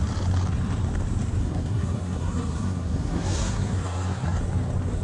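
Wind buffeting a moving skier's action-camera microphone in a steady low rumble, with skis hissing over packed snow and a brief louder hiss about three seconds in.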